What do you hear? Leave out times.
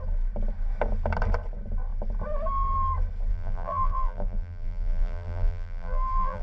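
Wind buffeting the microphone of a camera mounted on a sailing catamaran's bowsprit, over the rush of water past the hulls.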